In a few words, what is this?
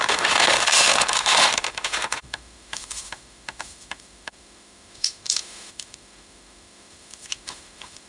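packaging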